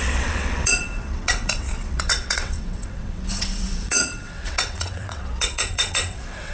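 Metal bar spoon clinking against glass many times while sugar is spooned from a wine glass into a tall glass of mint leaves; several of the taps ring briefly.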